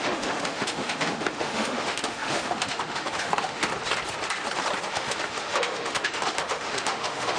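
Large hail striking a roof in a dense, unbroken clatter of many hard hits, loud enough to sound like thunder on the roof.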